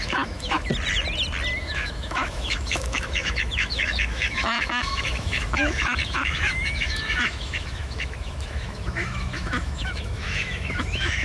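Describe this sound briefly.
Mallard hen and ducklings calling while they feed on scattered grain, with many short sharp clicks of bills pecking at the seed.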